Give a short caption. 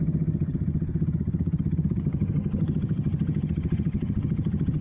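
Husqvarna Svartpilen motorcycle engine running steadily at low speed while being ridden.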